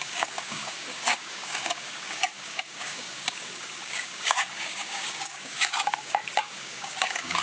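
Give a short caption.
A metal fork clinking and scraping against an aluminium pan while grilled chicken is turned over in sweet soy sauce.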